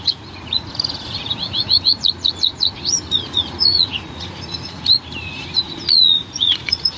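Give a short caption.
Small songbirds chirping and singing almost without pause: quick runs of short high chirps and trills, with sharp downward-sweeping notes in between.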